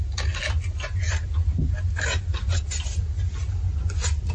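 Light, scattered clicks and scrapes of a 1930s Hammond Riviera alarm clock's face and case being handled as the face is worked loose, over a steady low hum.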